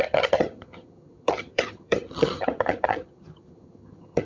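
Metal spoon knocking and scraping inside a mixing bowl while digging out ground meat: a quick run of sharp knocks, a second looser run with a brief scrape, a pause, then a couple more knocks near the end.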